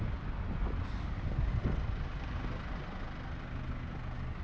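Steady vehicle noise: an engine running with road noise, heard at an even level.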